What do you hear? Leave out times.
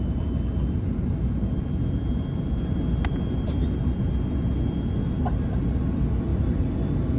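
Cabin sound of an Airbus A330-300 landing on a wet runway: a steady rumble with a thin engine whine, growing louder.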